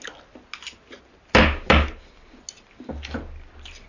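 Wooden chopsticks and tableware knocking on a wooden table and serving board: scattered light clicks, with two sharp knocks in quick succession about one and a half seconds in.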